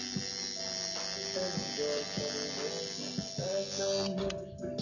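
Electric tattoo machine buzzing steadily while the needle works the skin, then cutting off suddenly about three and a half seconds in.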